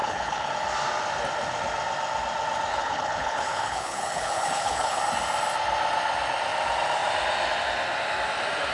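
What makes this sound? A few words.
electric motor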